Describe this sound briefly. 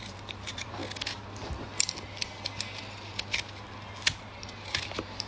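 Crisp peach being crunched: a knife cutting through the firm fruit and the fruit chewed, with many short, crisp cracks and clicks throughout over a faint steady low hum.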